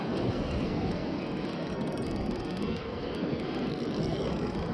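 Steady rush of surf and wind on the microphone while a spinning reel is cranked against a hooked fish.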